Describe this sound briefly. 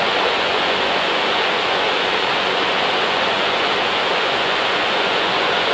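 Waterfall cascading over granite ledges: a steady, even rush of falling water that never lets up.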